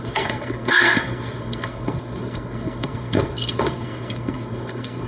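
A pet dog gives one short, sharp bark about half a second in, then a few soft knocks follow a couple of seconds later.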